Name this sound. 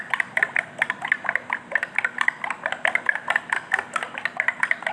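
spoon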